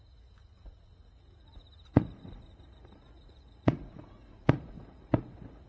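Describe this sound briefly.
Aerial firework shells bursting in a display: about twenty sharp booms, each with an echoing tail.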